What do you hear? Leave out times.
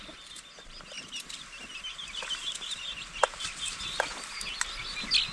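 Chickens clucking, a scatter of short calls.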